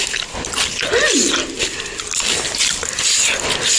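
Crisp bites and chewing on a slice of raw cucumber, a run of short crunches with the sharpest about a second in.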